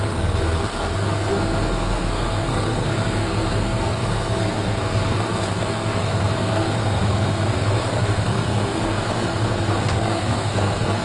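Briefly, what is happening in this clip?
Front-loading washing machine running, its drum turning with water and suds inside: a steady low motor hum with a faint constant whine over it.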